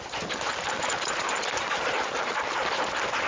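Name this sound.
dogs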